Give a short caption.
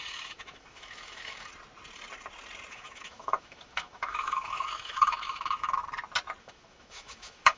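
A small pad rubbed back and forth over the wooden handle of an 1880s Richardson Bros. rip saw, a steady scratchy scrubbing.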